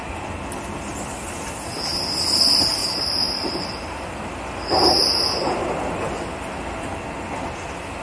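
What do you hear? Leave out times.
JR West local commuter train running on rails with a steady rumble.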